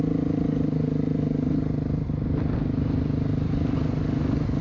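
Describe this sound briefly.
A vehicle engine running steadily while under way, its pitch drifting slightly up and down, over continuous ride noise.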